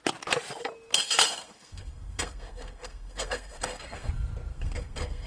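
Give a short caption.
Stainless-steel wood-stove chimney pipe sections clinking and knocking against each other as they are handled.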